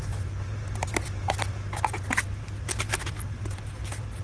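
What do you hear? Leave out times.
Scissors cutting corrugated cardboard and the cardboard being handled.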